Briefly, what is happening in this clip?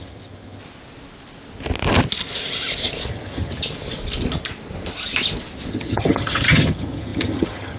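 Bicycle shift cable being threaded through a twist grip shifter: soft scraping and rustling of the wire and parts being handled.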